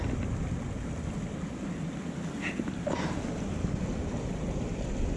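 Wind buffeting the microphone outdoors, a steady low rumble, with a brief faint noise about three seconds in.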